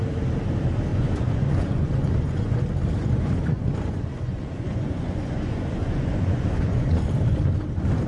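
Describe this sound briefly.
Safari vehicle on the move, heard from inside the cabin: steady engine and road noise.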